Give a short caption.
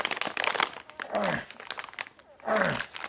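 Crinkling and tearing of a paper-like licorice bag being worked open one-handed, a dense run of sharp crackles; the bag is well sealed and resists.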